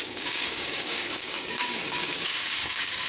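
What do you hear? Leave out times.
Slices of meat frying in a hot skillet over a gas burner.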